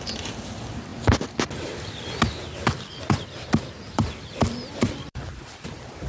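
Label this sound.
tool striking rock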